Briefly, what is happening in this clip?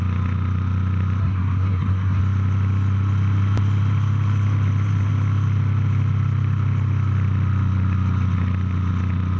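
Triumph motorcycle engine running steadily at road speed, heard from on the bike.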